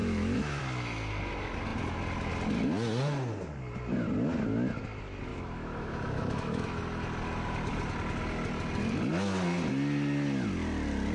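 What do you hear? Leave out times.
Enduro dirt bike engine revved up and down over and over.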